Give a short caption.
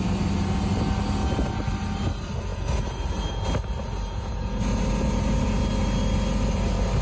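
Ski boat running at speed while pulling a water skier: a steady engine rumble with water rushing off the hull and wake, and wind on the microphone.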